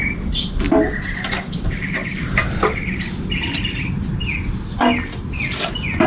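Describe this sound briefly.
Cloth rag rubbing and wiping along a 3/4-inch steel pipe as it is cleaned with acetone, with a few sharp knocks. Small birds chirp in the background.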